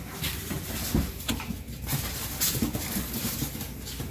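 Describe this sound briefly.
Cockapoo puppies playing together on a tile floor: scattered clicks and scuffs of paws on the tiles, with a few short puppy sounds.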